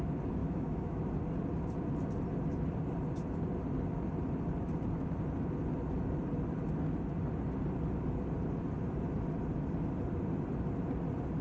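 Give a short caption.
Jet airliner cabin noise in flight: a steady drone of engines and rushing air, with a faint hum at a few fixed pitches, heard from inside the cabin.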